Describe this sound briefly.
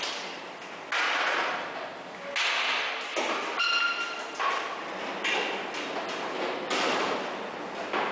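Steel server-cabinet top plates and frame parts being handled and fitted into place: a long run of irregular metal thuds and clanks, a few of them ringing briefly.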